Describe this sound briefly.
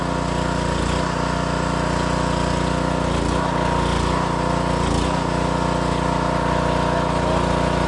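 Wilks USA TX625 pressure washer's 7 hp four-stroke petrol engine running steadily.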